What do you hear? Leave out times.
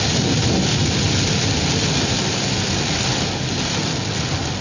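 Very heavy rain drumming on a moving car's roof and windshield, heard from inside the cabin as a loud, dense rushing noise with a low rumble.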